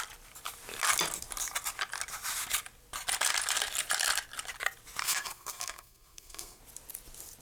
Sound effects > Objects / House appliances
matchstick strasbourg - 2022